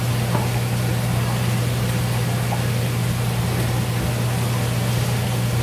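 Steady low mechanical hum, with a few faint light ticks.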